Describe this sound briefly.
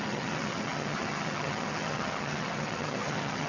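Hydroelectric turbine-generator running: a steady low hum under an even rushing noise.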